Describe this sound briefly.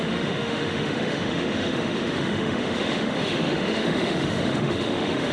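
New York City subway G train heard from inside the car as it pulls out of a station and runs into the tunnel: a steady, loud rumble of wheels on rail.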